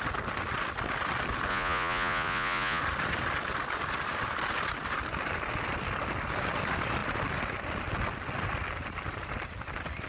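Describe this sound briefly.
Wind buffeting the microphone over a steady rush of water hissing and splashing along the hull of a small motorboat under way through choppy sea.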